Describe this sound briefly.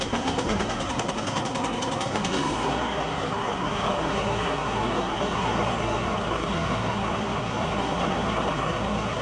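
Troy Bilt Bronco lawn tractor's Kohler Courage engine starting after sitting for years.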